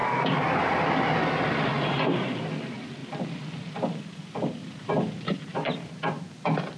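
A man's footsteps climbing down a metal ladder and stepping off: a run of separate sharp knocks, about two a second, starting about two and a half seconds in. Before them, a steady outdoor hiss.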